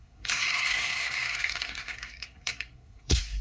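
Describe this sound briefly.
Diecast metal toy cars being handled: many small clicks and taps as doors are swung open and shut and the models are turned in the hands.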